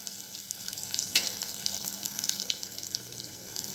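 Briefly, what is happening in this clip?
Chopped onions and garlic sizzling and crackling in hot oil in a stainless steel pot over a high gas flame, stirred with a perforated steel ladle.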